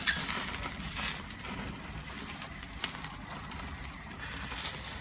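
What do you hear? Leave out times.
Meat on rotisserie spits sizzling over a charcoal fire, with a steady hiss and many sharp crackles and pops as fat drips onto the hot coals.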